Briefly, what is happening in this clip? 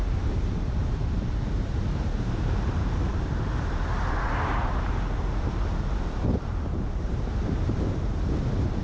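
Wind buffeting the microphone of a moving car, over a steady low road and tyre rumble.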